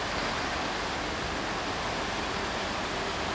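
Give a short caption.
Water rushing steadily through a laboratory flume: an even, continuous noise of turbulent flow.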